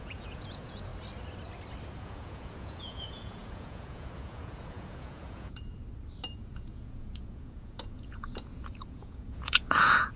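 Soft room ambience with faint bird chirps. About halfway through come light clicks of chopsticks against dishes, then a louder eating sound near the end as food is bitten and chewed.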